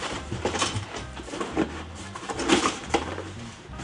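Cardboard packaging being handled: a small parts box holding the smoker's legs and hardware is pulled from its shipping carton, with irregular rustles, scrapes and knocks, loudest a little under three seconds in.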